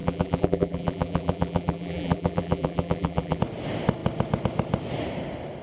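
Machine gun firing on full automatic: long strings of rapid, evenly spaced shots, about ten a second, with brief breaks between strings, stopping about five seconds in.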